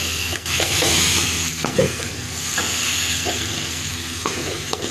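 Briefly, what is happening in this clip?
Spinach and potato curry sizzling in an aluminium kadhai while a slotted spoon stirs it, scraping and knocking against the pan again and again as the dish finishes cooking.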